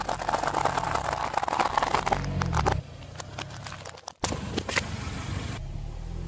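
Car tyre rolling over a pile of dry fusilli pasta: a dense run of crackling crunches over the low hum of the car's engine, stopping about three seconds in. After that the engine runs steadily, with a sharp crack or two.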